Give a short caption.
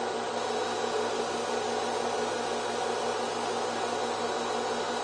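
An AC TIG welding arc on aluminum, buzzing steadily with a mains-frequency hum.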